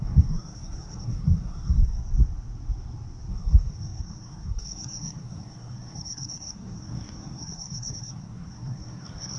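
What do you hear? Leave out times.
Insects chirping.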